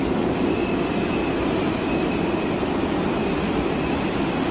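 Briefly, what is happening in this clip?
New York City subway train moving along the track, a steady rumble throughout.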